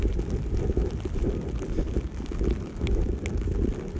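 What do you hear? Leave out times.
Wind buffeting the camera's microphone: a continuous gusting rumble that flutters rapidly in loudness.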